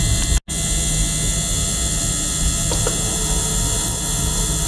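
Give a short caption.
Small ultrasonic cleaner running with small liquid-circulation pumps in its water tank: a steady electrical hum with hiss and a few faint clicks.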